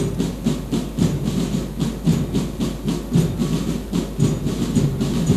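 A steady rhythmic beat of evenly spaced strikes, about three a second, over a low rumble.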